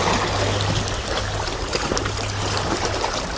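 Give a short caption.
Light rain falling at the water's edge: a steady hiss of water with a few faint ticks of drops.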